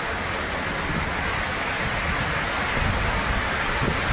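Typhoon wind and heavy driving rain: a steady rush of noise, with gusts buffeting the microphone.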